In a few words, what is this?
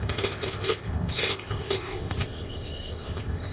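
spoon scraping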